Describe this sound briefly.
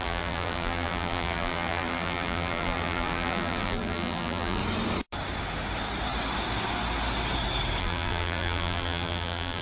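Busy road traffic with double-decker buses running past.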